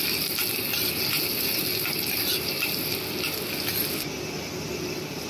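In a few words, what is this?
frying oil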